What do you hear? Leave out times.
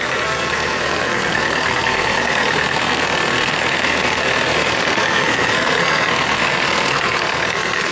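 Diesel engine of a Komatsu PC50MR-2 mini excavator idling steadily. It grows louder and quieter as the microphone moves around the machine.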